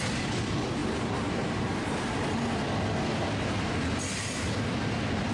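Union Pacific double-stack intermodal well cars rolling past: a steady, loud noise of steel wheels on rail, with a brief faint high squeal about four seconds in.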